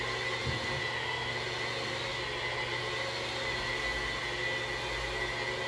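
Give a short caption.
DeWalt rotary polisher with a 3M 4100 Super Shine pad running steadily against shower glass, buffing hard-water spots off with polishing compound.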